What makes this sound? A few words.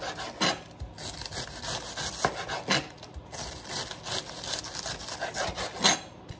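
knocking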